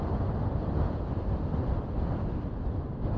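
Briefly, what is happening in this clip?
Wind rushing over the microphone of a moving car, mixed with steady road and tyre noise.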